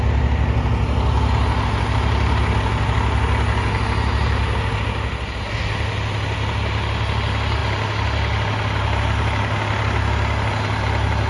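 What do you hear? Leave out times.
Diesel engines of parked fire trucks idling steadily.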